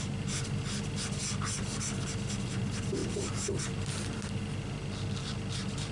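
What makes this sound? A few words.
marker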